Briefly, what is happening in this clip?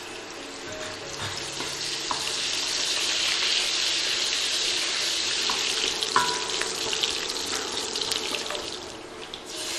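Chopped leafy greens sizzling in hot lard in a stainless steel wok, stirred with a wooden spatula.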